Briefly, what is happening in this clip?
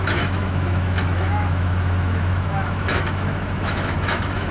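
A log loader's diesel engine runs steadily while it sets a pole on the log trailer, with a few light knocks.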